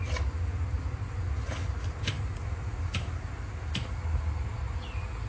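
Baby macaque sucking its thumb: scattered sharp, irregular sucking clicks, about seven in all, with a couple of short high chirps that drop in pitch, over a steady low rumble.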